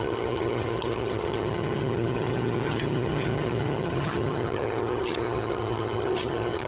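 A treat package being handled, with a few sharp clicks and soft crinkles over a steady low hum of room tone.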